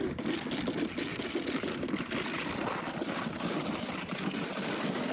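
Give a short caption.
Red plastic sled sliding down a packed-snow slide, its hull scraping over the snow in a steady rushing noise.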